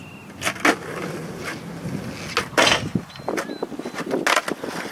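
Skateboard clacks and scrapes: sharp hits of the board and wheels on a picnic bench, grinding along the bench seat, and a loud hard landing about four and a half seconds in.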